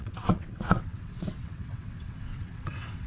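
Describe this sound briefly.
Cleaver slicing bitter gourd (ampalaya) on a wooden chopping block.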